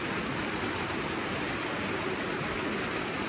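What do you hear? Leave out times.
Waterfall rushing: a steady, unbroken noise of falling water.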